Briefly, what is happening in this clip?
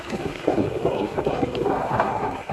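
Wind buffeting a phone's microphone while riding a bicycle, a steady rushing noise with low gusty thumps.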